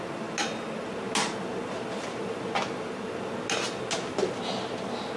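About six sharp clicks at uneven intervals, the loudest about one and a half seconds in and just before the four-second mark, over a faint steady hum.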